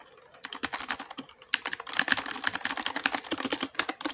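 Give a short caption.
Fast, continuous typing on a budget plastic-cased K28 mechanical keyboard: dense clacking of the mechanical key switches, broken by a few brief pauses.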